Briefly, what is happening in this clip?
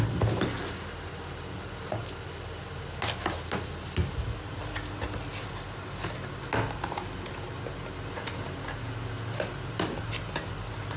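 Hands handling and opening a small cardboard product box for a portable SSD.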